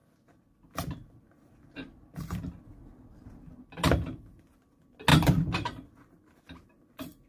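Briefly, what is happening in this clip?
A knife cutting through a shoe's old welt stitches and the sole being pried and pulled off the welt with pincers: irregular sharp snaps and clicks, some loud, as stitches give and the sole comes away.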